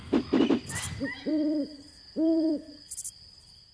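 An owl hooting twice: two long, steady, low hoots about a second apart. A brief rustle comes just before them.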